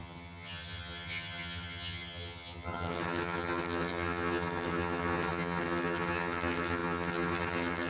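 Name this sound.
hand dryer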